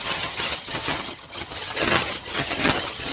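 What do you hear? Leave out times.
Thin clear plastic bag crinkling in irregular rustles as it is handled and pulled off a cordless impact driver.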